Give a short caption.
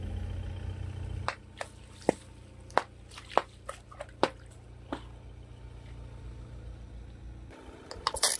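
A car tyre rolls over plastic bags filled with coloured liquid, squishing them as they burst and spill, with a series of sharp pops and drips.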